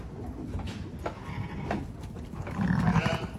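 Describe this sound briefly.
Icelandic ewe and her newborn lamb bleating just after birth.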